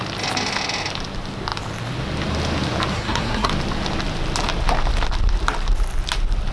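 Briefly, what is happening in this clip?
Highland Ridge travel trailer being backed slowly over a gravel campsite: its tyres crunch on the gravel under a low rumble from the tow vehicle.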